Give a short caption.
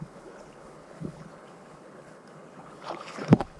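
Soft steady hiss of wind and river water with a few faint ticks.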